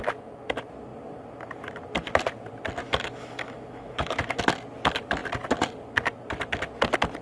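Typing on a computer keyboard: irregular runs of key clicks, a few at first and then longer bursts through the rest.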